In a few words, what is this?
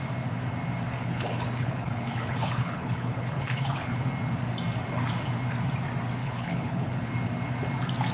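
fish splashing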